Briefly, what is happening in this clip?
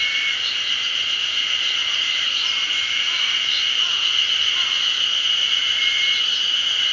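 Steady, unbroken insect chorus, a high even buzz.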